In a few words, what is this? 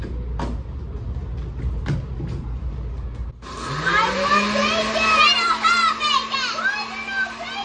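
blender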